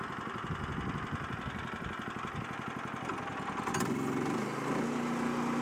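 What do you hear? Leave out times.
Woodland Mills portable bandsaw sawmill's gas engine running roughly at low speed.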